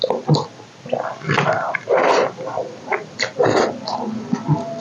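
Close-up eating sounds of rice and chicken curry eaten by hand: wet chewing and lip smacks as a run of short clicks, with a few louder mouth noises about every second and a half.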